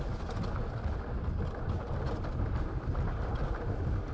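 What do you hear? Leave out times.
Wind buffeting the microphone of a bicycle-mounted or worn camera while riding a trail, over a constant low rumble with scattered clicks and rattles from the bike and tyres on rough ground.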